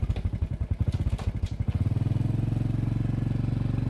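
A small engine running close by, its beat quickening over the first two seconds with a few sharp clatters, then running fast and steady.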